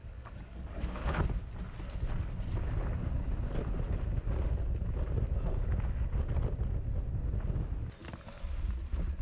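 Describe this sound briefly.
Wind buffeting the camera microphone on a fast mountain-bike descent of a dirt trail, a heavy low rumble, with the bike's tyres and frame clattering over bumps.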